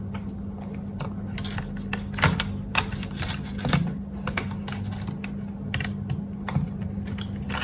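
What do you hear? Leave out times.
Scattered light clicks and taps of a MacBook Pro logic board being handled and seated back into its aluminium case, over a steady low hum.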